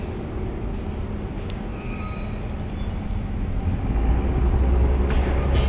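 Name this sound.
excavator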